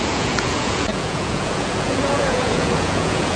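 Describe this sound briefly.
Steady rushing of a fast-flowing river with white water, with faint voices in the background.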